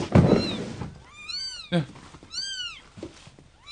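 A wooden drawer scraping open, then kittens mewing inside it: three high calls, each rising and falling.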